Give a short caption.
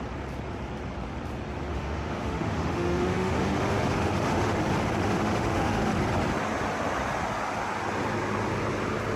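DeWalt DXF2490 24-inch drum fan running, its three aluminium blades pushing a steady rush of air.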